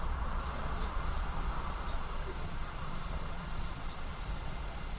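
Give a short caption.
Outdoor ambience.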